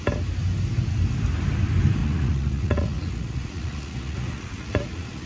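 Steady rain with a low rumble of distant thunder that swells about half a second in and fades toward the end, and a few sharp ticks scattered through it.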